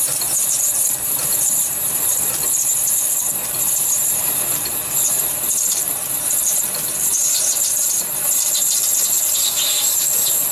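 Parting tool cutting through a 50 mm brass bar on a metal lathe, giving a steady high-pitched squeal from the cut over the running lathe.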